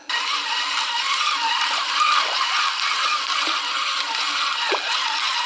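Small shallow river running over a riffle: a steady bubbling hiss of water that starts abruptly a moment in, with a few faint small splashes.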